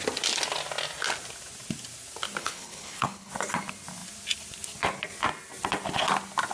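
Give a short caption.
Metal and plastic parts of a mower's front drive being handled and fitted by hand: irregular clicks, knocks and rattles of a pin, clip, axle and toothed drive wheel.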